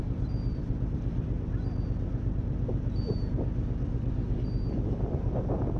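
Steady low hum of a cruise ferry's engines and machinery, with wind buffeting the microphone and growing gustier near the end. Faint short high tones repeat about every second and a half.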